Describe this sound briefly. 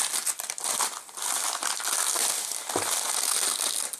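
Thin plastic courier mailer crinkling and rustling in irregular bursts as hands pull and fold it off a packed bag.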